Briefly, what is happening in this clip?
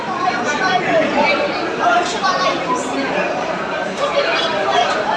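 Indistinct chatter of several voices talking over one another.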